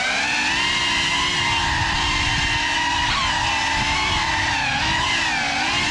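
FPV drone's electric motors and propellers whining as it flies, heard from its onboard camera, the pitch wavering up and down with throttle over a rough low rumble.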